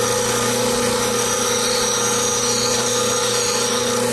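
Bench grinder running at speed with a steady hum, a Hannes woodturning gouge held lightly against the wheel and grinding with a hiss.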